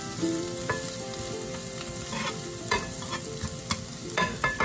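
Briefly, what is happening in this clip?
Onions, garlic and bacon bits sizzling in a nonstick frying pan as a spatula stirs them, with sharp clacks of the spatula against the pan. The clacks come in a quick flurry late on.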